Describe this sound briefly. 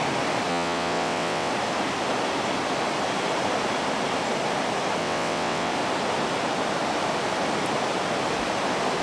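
Fast river water rushing over rocks in rapids, a steady, unbroken noise.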